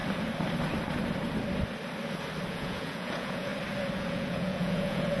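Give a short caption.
Hurricane-force wind and rain beating on a vehicle, heard from inside the cabin, over a steady low hum from the vehicle.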